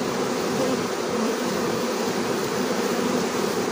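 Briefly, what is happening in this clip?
Swarm of honey bees buzzing at a hive entrance in a steady, even hum as the colony moves into an empty hive box.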